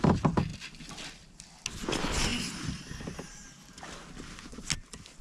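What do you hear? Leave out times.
Scattered clicks and knocks.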